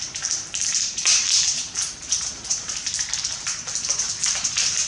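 Crinkly plastic candy packaging rustling and crackling as it is handled and opened, with irregular sharper crackles, the loudest near the end.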